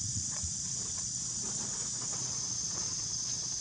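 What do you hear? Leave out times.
Steady high-pitched drone of insects over a continuous low rumble.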